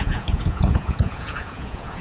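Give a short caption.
Breathing close to the microphone, with scattered soft taps and knocks from a stylus writing on a tablet screen.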